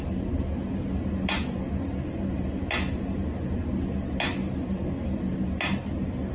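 Mechanical pyramid metronome ticking slowly, one sharp click about every second and a half, over a steady low hum.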